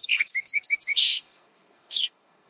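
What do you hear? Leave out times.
Sparrow chirping: several quick rattling runs of high chirps.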